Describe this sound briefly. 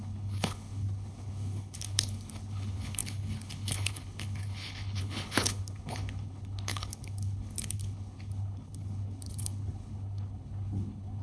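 Handling noise as a stainless steel bracelet watch is unboxed: protective plastic film crinkling and tearing, with scattered light clicks and rustles.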